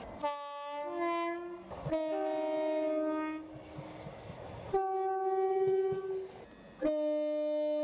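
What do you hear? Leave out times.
Two-tone train horns sounded as a long run of short high and low blasts, played like a tune of many notes.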